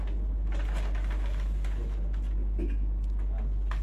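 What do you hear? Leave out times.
Paper rustling and crackling in short, irregular scrapes as sheets and booklets are handled near the table microphones, over a steady low hum.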